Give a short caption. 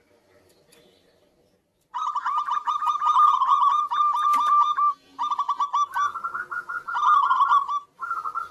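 Zebra dove (perkutut) calling.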